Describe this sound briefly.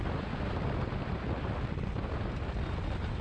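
Motorcycle riding along at a steady pace: a constant low engine drone mixed with an even rush of wind and road noise.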